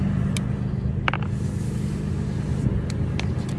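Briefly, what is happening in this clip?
Toyota 4Runner's engine idling steadily at the exhaust, warming up in the snow, with a few short sharp clicks over it.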